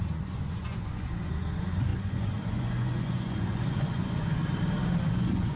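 Ford F-350 pickup's engine running under way, heard from inside the cab as a steady low rumble that gets a little louder near the end. The exhaust is very quiet, muffled by headers and a large semi-truck muffler.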